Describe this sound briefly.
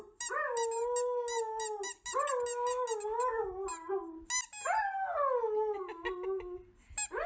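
A husky howls in long wavering howls.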